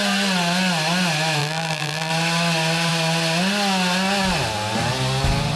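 Chainsaw running at high revs at a steady, slightly wavering pitch, which falls away about four and a half seconds in.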